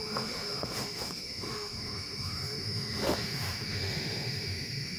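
Steady high-pitched chirring of crickets. A few light clicks and one louder knock about three seconds in come from the plastic mating nuc and its frames being handled.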